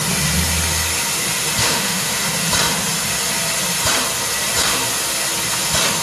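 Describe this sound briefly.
Steam locomotive standing with steam hissing steadily, over a low hum.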